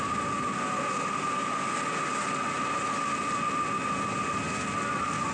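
Ferry boat underway: a steady engine drone with a continuous high-pitched whine over it.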